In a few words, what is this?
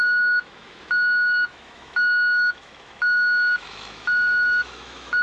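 reversing alarm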